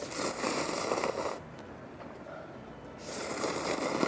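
A person slurping instant ramyeon noodles with chopsticks from a paper cup, in two long slurps: one at the start, the other from about three seconds in.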